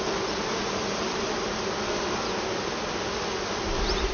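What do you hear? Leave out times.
Honeybees buzzing in a steady hum around an open hive full of bees, with a steady high-pitched whine above it.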